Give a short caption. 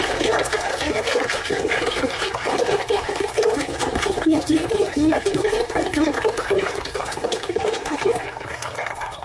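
Vegetable broth poured from cartons into a large stockpot already holding broth: a steady splashing gurgle of liquid into liquid.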